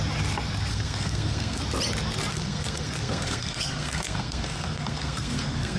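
Athletic shoes squeaking on a court floor during play: scattered short, high squeaks and taps, some rising in pitch, over a steady low hum, with faint voices.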